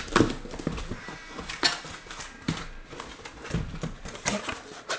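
Cardboard being handled: a taped shipping carton opened and a shrink-wrapped box of trading cards lifted out and set down, with irregular knocks, scrapes and rustles.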